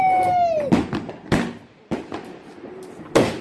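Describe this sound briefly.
Evil Clown 12-shot firework cake firing.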